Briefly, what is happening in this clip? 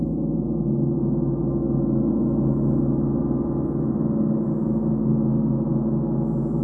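Large bronze gong beaten repeatedly with soft round-headed mallets.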